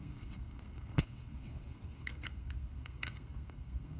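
Small handling clicks of a T30 Torx bit being pulled from a plastic bit holder and fitted into a screwdriver: one sharp click about a second in, then a few fainter ones.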